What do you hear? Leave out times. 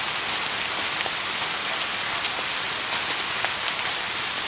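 Steady rain ambience, an even hiss of falling rain. A few short sharp clicks stand out from it, three in all.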